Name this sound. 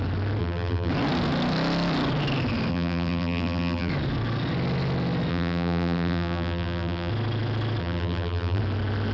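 car engine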